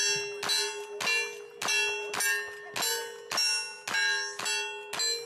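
Ten rapid gunshots about half a second apart. Each is followed by the clear ring of a steel target being hit.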